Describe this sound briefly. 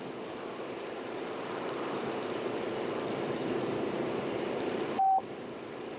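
Steady road and engine noise inside a car cabin at highway speed.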